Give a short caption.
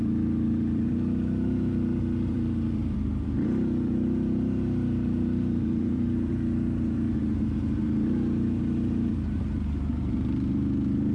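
ATV engine running steadily under way, its pitch drifting gently up and down with the throttle.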